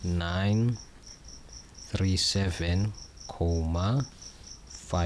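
An insect chirping steadily in the background, a short high chirp repeating about four times a second, under several short stretches of a voice.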